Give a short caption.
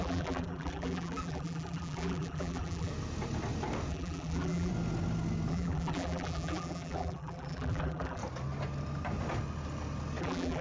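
Automated side-loader garbage truck at work.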